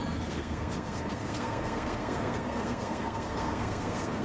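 Heavy diesel engine running with a steady, loud low rumble and some rattling.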